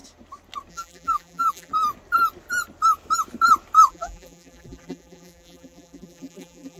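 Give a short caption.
4-week-old flat-coated retriever puppy whimpering.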